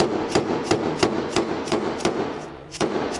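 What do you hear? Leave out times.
Hammer tapping a drill bit used as a punch, driving the stem of a drilled-out rivet out of a throttle body casing held in a vise.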